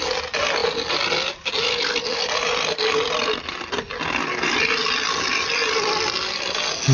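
Motorized equine dental float running with a steady whine, its spinning head rasping and grinding against a horse's teeth as they are floated. It breaks off briefly twice.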